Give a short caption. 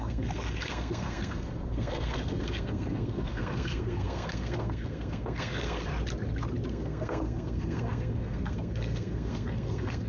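Wind buffeting the microphone aboard a small fishing boat on the sea, with water moving around the hull, a steady low rumble underneath and scattered short knocks.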